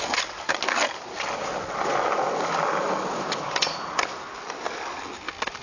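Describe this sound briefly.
Skateboard wheels rolling, the rolling noise swelling and fading several times as the board passes.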